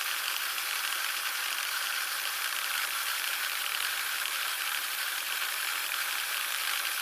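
A steady hiss of noise with no pitch or rhythm, ending in a single sharp click near the end as it cuts off.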